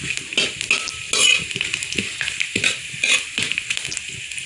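Sliced onions sizzling in hot oil in a pan, frying until brown, while a spatula stirs them with irregular scraping clicks against the pan.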